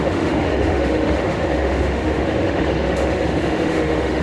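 Steady low mechanical hum with a faint steady tone above it, unchanging throughout.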